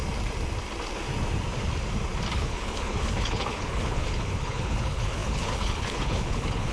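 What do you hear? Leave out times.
Wind buffeting the action camera's microphone, mixed with tyre and trail rumble, as a mountain bike is ridden along the trail, with a few light rattles.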